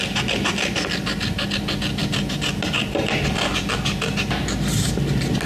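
Scissors snipping thin patterned craft paper in rapid short cuts, several a second, cutting a wavy edge. The snipping stops about four and a half seconds in, followed by a brief rustle of the paper being handled.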